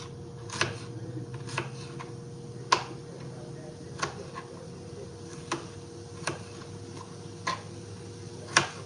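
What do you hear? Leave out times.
Diced red bell pepper frying in a nonstick pan.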